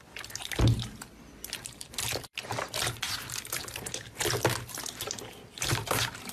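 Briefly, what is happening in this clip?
Hands squishing and poking slime: a long string of short wet squelches, clicks and pops.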